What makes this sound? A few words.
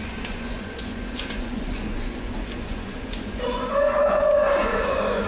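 puppy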